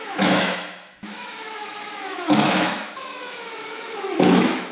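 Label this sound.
drill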